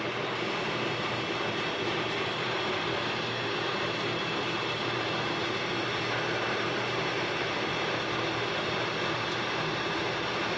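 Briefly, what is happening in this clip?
Hot-air rework station blowing at about 300 °C onto a circuit board to melt the solder holding a charging connector: a steady rushing hiss with a faint, steady high whine.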